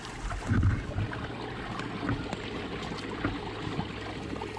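Small kindling fire crackling, with scattered sharp pops, over the steady rush of a nearby stream. A soft thump about half a second in.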